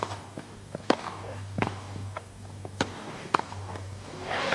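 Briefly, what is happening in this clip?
Tennis ball struck by rackets on a grass court.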